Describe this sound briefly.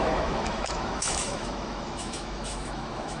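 Handling noises from a large wooden object being moved about: two slow swells of rustling and scraping.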